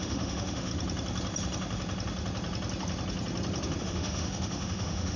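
Single-cylinder diesel engine of a two-wheel hand tractor running steadily while it plows a flooded rice paddy.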